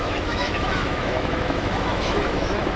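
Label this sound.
helicopter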